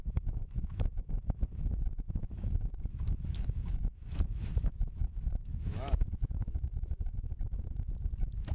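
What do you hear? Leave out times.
Wind buffeting the microphone in a steady low rumble, with choppy water around a kayak.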